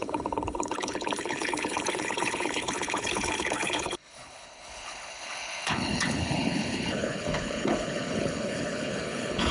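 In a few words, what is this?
pouring water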